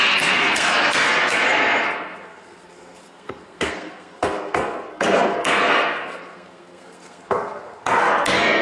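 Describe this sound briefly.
Repeated hammer blows driving a wooden stool leg's tenon down into its mortise in the seat.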